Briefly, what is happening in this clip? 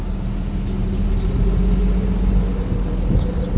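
Jeep driving slowly, its engine running with a steady low rumble and road noise, as picked up by a camera mounted on the outside of the vehicle.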